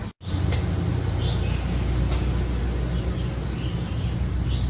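Outdoor roadside ambience: a steady low rumble of traffic with small birds chirping now and then. The sound drops out for an instant under half a second in.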